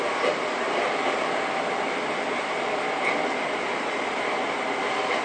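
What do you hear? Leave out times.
Hankyu electric train running on the rails, heard from inside the front cab: a steady rolling rumble and rattle with two steady high tones over it, and a few sharp clicks.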